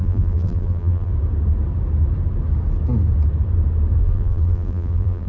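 Low, steady cabin rumble of a 2022 Audi Q5 with its 2.0-litre turbocharged four-cylinder, rolling slowly, heard from inside the cabin.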